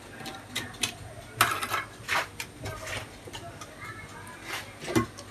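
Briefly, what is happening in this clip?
Scattered light clicks and taps, a dozen or so at irregular intervals, as lemon-soaked ladyfinger biscuits are laid one by one into a glass baking dish.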